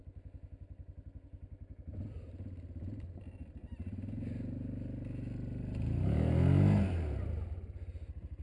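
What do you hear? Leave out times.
Yamaha Kodiak ATV's single-cylinder four-stroke engine running at low revs as it crawls over rough ground.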